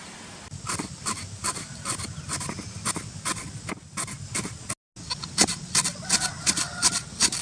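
Cleaver chopping lemongrass stalks on a round wooden chopping board: quick, sharp knocks, about three or four a second, starting about half a second in, with a short break in the middle.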